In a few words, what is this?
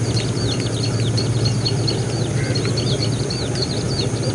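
birds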